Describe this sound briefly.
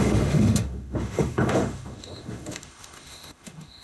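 Handling noise on a tracked snowblower being readied for a start, its engine not yet running.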